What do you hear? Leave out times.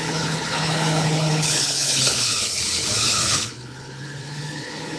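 Electric juicer's motor running with a steady hum.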